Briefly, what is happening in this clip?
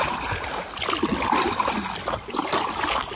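Lake water lapping and gurgling.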